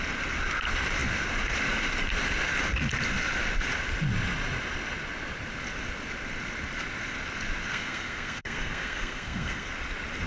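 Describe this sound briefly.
Whitewater rapids rushing around a kayak, with water splashing over the bow and paddle.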